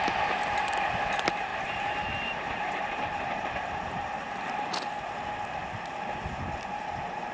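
MEMU electric train running at a distance: a steady rumble with a faint whine, slowly fading over the first few seconds. A few sharp clicks stand out, one about one and a half seconds in, one at five seconds and one near the end.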